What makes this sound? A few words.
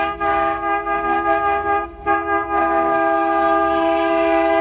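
train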